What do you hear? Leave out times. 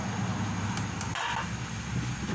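Metal ladle stirring and tossing rice noodles in a metal wok, with scattered scrapes and knocks against the pan.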